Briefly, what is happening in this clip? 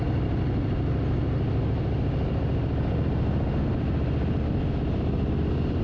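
Harley-Davidson V-twin motorcycle engine running steadily at road speed, with wind rush, as heard from on the moving bike.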